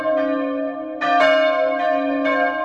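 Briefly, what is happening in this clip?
A ring of four hand-rung church bells (the largest in A, cast by De Poli in 1921; the other three cast by Paolo Capanni in 1951) ringing together in a pealing pattern.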